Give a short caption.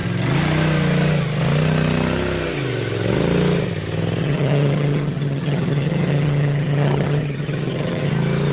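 Side-by-side UTV engine revving up and down in repeated throttle bursts while crawling over a rocky trail, with scattered knocks and scrapes.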